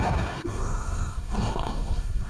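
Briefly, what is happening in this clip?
A man snoring softly in his sleep.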